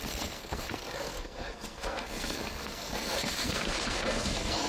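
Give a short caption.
Mountain bike rolling over rocky singletrack: tyres knocking and crunching over rocks, with the chain and frame rattling in a continuous clatter.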